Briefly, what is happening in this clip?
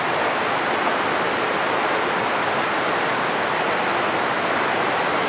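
Steady rush of flowing water, an even hiss-like roar.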